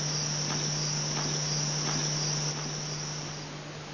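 Steady high-pitched drone of insects chirring, over a steady low hum. It fades down in the last second or so.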